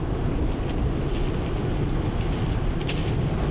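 Strong wind buffeting the microphone, a steady low rumble, with a few faint short clicks over it.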